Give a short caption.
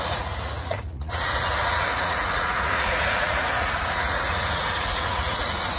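Steady whirring hiss of a handheld power tool being used on a tire.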